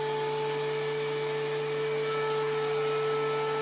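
DeWalt DW735X thickness planer running and planing a hardwood board, a loud, steady whine from its motor and three-knife cutterhead over a rushing noise.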